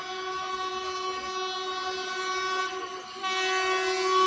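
Electric train's air horn sounding two long, steady multi-tone blasts: the first breaks off about three seconds in, and the second, louder one starts just after.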